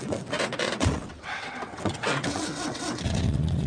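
A car door shuts with a thump about a second in, amid other handling noises. A bit after three seconds in, the 1967 Chevrolet Impala's engine starts and settles into a steady low rumble.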